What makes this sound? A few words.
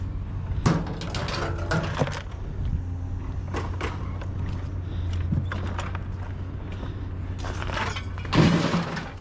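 scrap metal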